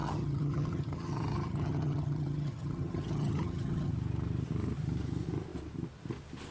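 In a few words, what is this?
cat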